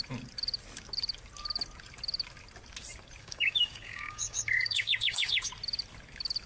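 Night-time countryside chorus of small chirping animals: a high, short double chirp repeats steadily about twice a second. A louder burst of rising chirps and a quick trill of about five notes comes about halfway through.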